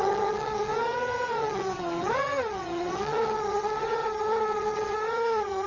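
Emax Nighthawk 250 racing quadcopter's 2280KV brushless motors and 5040 propellers whining. The pitch wavers up and down with the throttle, with a sharp rise and fall about two and a half seconds in.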